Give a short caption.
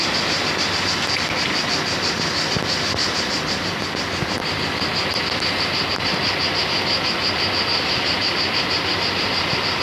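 Cicadas chirring steadily, a dense high buzz that pulses rapidly, with a few sharp clicks scattered through it.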